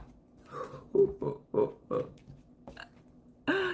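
A woman's brief wordless vocal sounds: a few short hummed syllables, then a louder 'ooh' falling in pitch near the end. Faint clicks from handling cards come at the start.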